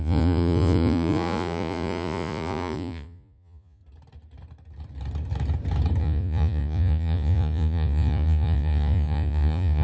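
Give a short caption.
A Chevrolet Cavalier drag car's engine running at idle.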